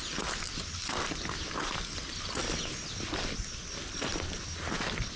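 Footsteps on a dirt road surfaced with loose stones, at a steady walking pace of about three steps every two seconds.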